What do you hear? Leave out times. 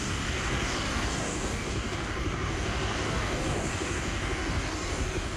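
Motorcycle being ridden on a wet road: its engine running steadily under a constant rush of wind on the microphone.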